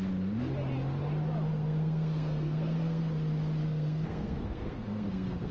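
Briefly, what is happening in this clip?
Jet ski engine running at speed, its pitch rising and falling with the throttle.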